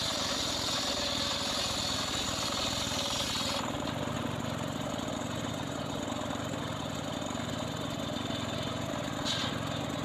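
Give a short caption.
Engine of a homemade srekel log saw running steadily under load.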